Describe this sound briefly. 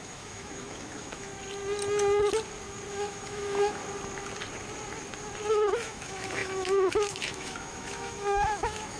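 A flying insect buzzing close by, swelling loud several times as it passes and fading between, over a steady high whine. Scattered small clicks and cracks come from an ocelot biting little pieces off an eggshell.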